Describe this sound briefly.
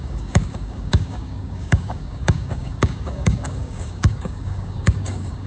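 Soccer ball being juggled.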